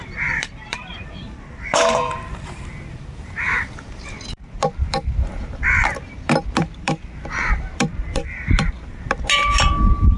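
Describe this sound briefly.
Sharp, irregular clicks and knocks of large crabs being cut and cracked: a knife working through the shells and a metal wrench tapping a claw against a stone slab.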